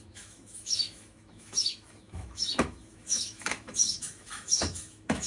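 Sparrow chick begging for food: short, high chirps repeated about once or twice a second, coming faster in the second half. A few knocks are heard as plastic pet carriers are handled.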